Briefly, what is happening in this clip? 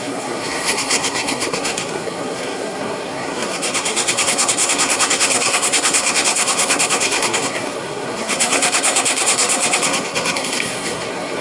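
A small metal periscope part rubbed back and forth on sandpaper in quick, even strokes, giving a steady rasping scratch in two longer spells with a short pause between.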